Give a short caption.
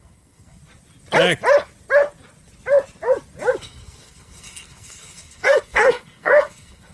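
A young Huntaway sheepdog barking in four bursts of two to seven barks each, the working bark it uses to drive a mob of sheep.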